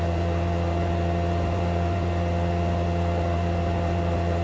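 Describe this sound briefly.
Steady drone of a helicopter heard from inside the aircraft: a constant low hum with several fixed tones and a faint high whine above it, unchanging throughout.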